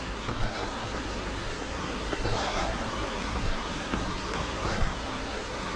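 Wind buffeting the microphone with steady rustling, and a louder rustle about two and a half seconds in along with a few soft knocks.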